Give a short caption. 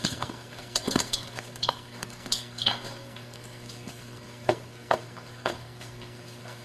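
Ostrich chicks pecking at a shallow metal bowl, their beaks tapping and clinking against it irregularly as they pick out pill bugs. The taps come in quick flurries.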